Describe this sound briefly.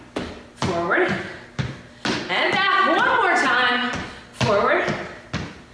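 A woman's voice in short bursts, over sharp taps and thumps from feet stepping on a wooden floor during a kettlebell exercise.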